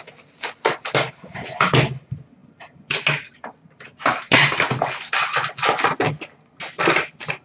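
Hockey card packs being ripped open and cards handled: a run of short crinkling, scratching rustles, with a sharper rip about four and a half seconds in.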